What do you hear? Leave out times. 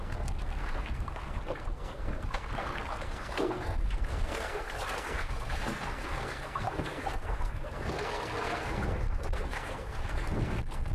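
Choppy water sloshing and slapping against a catamaran's hulls.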